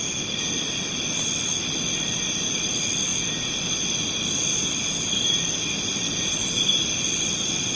Iracambi - dusk
recorded at Iracambi, a NGO dedicated to preserve and grow the Atlantic Forest